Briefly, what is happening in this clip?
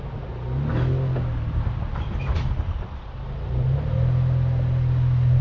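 Chevrolet Colorado ZR2 pickup driving up a dirt trail.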